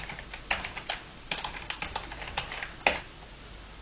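Computer keyboard typing: a quick, irregular run of key clicks, with one louder keystroke about three seconds in.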